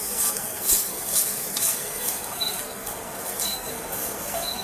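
Silicone spatula scraping toasted grated coconut across a white-coated pan and into a bowl of dried chillies and spices: a series of soft swishing scrapes, most of them in the first two seconds.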